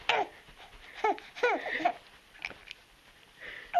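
Baby laughing in high-pitched squeals: about four short calls, each sliding down in pitch, with breathy laughter between them.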